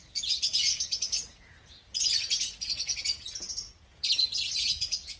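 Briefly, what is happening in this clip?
A flock of lovebirds (Agapornis) chattering.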